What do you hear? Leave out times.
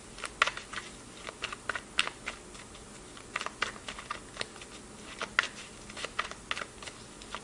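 A deck of tarot cards being shuffled by hand: an uneven run of soft clicks and slaps as cards drop from one hand to the other.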